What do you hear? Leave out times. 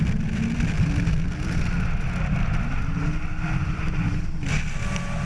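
Nissan Laurel C35 drift car's engine revving hard during a drift run.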